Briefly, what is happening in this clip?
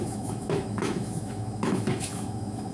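A handful of light knocks and clunks as a plastic flour canister and other kitchen containers are handled and set down on a counter, over a steady low hum.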